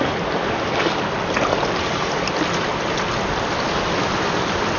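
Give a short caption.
Steady rushing of river water, with a few brief sharp sounds over it.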